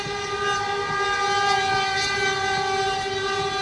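A train horn blaring, one steady chord held without a break over a low rumble.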